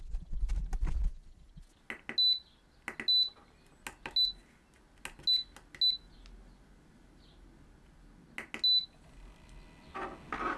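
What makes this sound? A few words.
electronic beeper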